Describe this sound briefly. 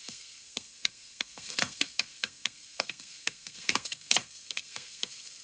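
Footsteps of several people walking on a wooden stage.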